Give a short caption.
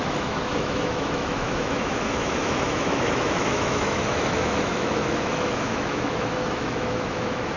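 Construction machinery running steadily: a constant rushing noise with a faint steady hum through it.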